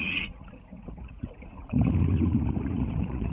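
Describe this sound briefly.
Scuba diver breathing through a regulator.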